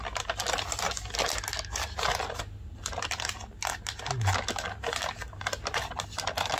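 White plastic mailer bag crinkling and rustling as it is held and cut open with scissors, with quick, irregular snips and crackles.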